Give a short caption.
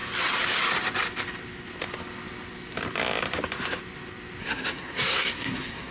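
A plastic VHS cassette and its cardboard sleeve being handled: the cassette slid out of and back into the sleeve, with soft scrapes and rustles and a few light clicks.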